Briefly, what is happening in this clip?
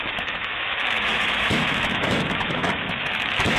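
Fireworks display.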